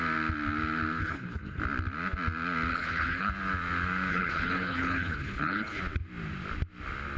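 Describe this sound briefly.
2004 Honda CRF250R's single-cylinder four-stroke engine revving hard and rolling off again and again while riding a dirt motocross track, its pitch rising and falling through the gears.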